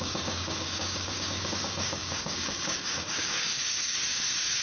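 Stovetop pressure cooker venting steam through its lid valve in a steady high hiss, the sign that it has reached working pressure and the valve has opened. There are scattered clicks in the first three seconds, and from about three seconds in the hiss is steady and louder.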